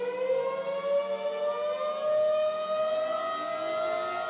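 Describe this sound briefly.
Several outdoor warning sirens (a Thunderbolt 1000B, a Federal Signal 2001-130DC, a Federal Signal Modulator 6048 and a Model 2T) sound together in a tornado-warning wail. Their overlapping tones rise slowly, hold.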